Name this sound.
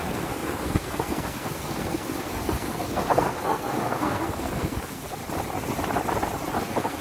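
wind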